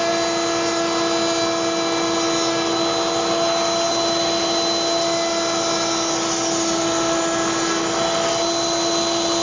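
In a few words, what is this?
power tools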